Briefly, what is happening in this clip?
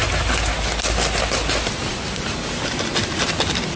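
Crisp roasted crocodile meat and skin being handled and torn apart by hand: a soft crackling, with three sharp snaps spread through it.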